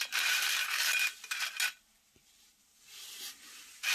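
Fried plantain chips clattering and rustling against each other and a ceramic plate as a hand shuffles them, in a spell of about a second and a half, a pause, then again near the end.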